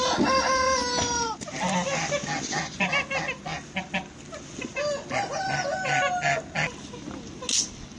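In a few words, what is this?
chicken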